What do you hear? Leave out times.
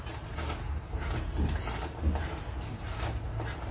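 Silicone spatula stirring thick brigadeiro in an aluminium saucepan on the heat.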